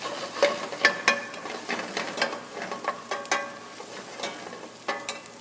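A wooden spoon stirring garlic slivers in olive oil in a skillet, knocking and scraping against the pan many times, with the pan ringing briefly after some knocks. The garlic sizzles in the oil.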